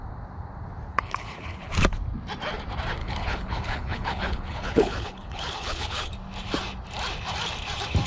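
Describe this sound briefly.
Rod, reel and handling noise while a hooked northern pike is fought in.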